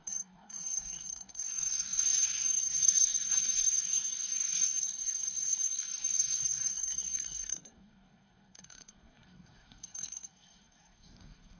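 Fishing reel being cranked, its gears whirring with a steady high whine for about seven seconds as the line and metal jig are wound in, then a few brief turns of the handle.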